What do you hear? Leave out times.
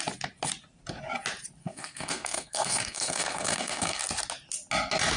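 Plastic potato chip bag crinkling in irregular rustling bursts as it is handled and cut open with scissors.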